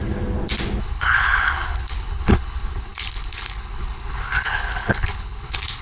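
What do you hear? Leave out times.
A small sauce bottle's seal and cap being worked open by hand: a run of sharp clicks and ticks, some in quick clusters, with two short soft rustles between them.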